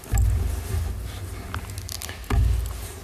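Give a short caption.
Papers being handled close to a lectern microphone: rustling and small clicks.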